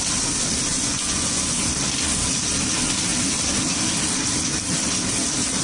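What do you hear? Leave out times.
Small puris deep-frying in a large kadai of hot oil: a steady sizzle over a constant low rumble, with a few sharp knocks.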